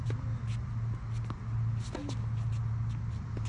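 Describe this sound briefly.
Tennis rally on a hard court: sharp pops of racket strikes and ball bounces, with shoe scuffs, over a steady low drone.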